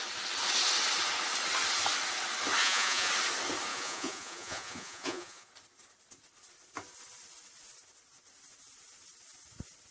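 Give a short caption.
Ground ginger-peel chutney sizzling in hot tempering oil in a steel kadai as it is stirred with a steel ladle.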